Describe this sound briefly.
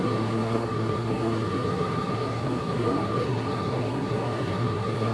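1981 Kirby Heritage 1 upright vacuum cleaner running steadily with a high motor whine.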